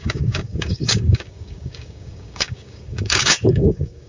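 AKM rifle being loaded: a magazine rocked into the magazine well with handling clicks and a sharp lock about a second in, then a loud metallic clack-clack near the end as the charging handle is pulled back and let slam forward to chamber a round.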